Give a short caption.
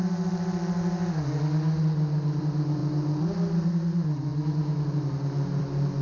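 GoPro Karma quadcopter's motors and propellers humming steadily, heard close up from the drone's own camera.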